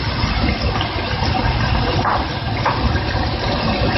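Boiled white chickpeas tipped into a pot of chicken gravy, a faint wet sloshing as they slide in, then a spoon stirring them through the gravy with two light knocks about two and two and a half seconds in.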